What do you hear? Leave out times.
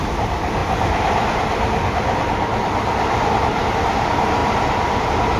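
Seibu 6000 series electric train with Hitachi GTO-VVVF traction equipment running at speed, heard inside the car above the underfloor line breaker.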